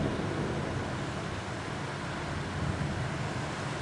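Steady rush of heavy thunderstorm rain, with a low swell right at the start.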